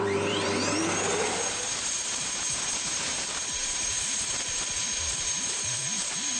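Vacuum cleaner switched on, its motor spinning up with a rising whine over the first second or so, then running steadily with a thin high whistle. The nozzle is being worked over the dusty front of a loudspeaker cabinet.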